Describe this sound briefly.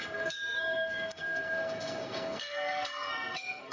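Hindu temple bells rung by devotees.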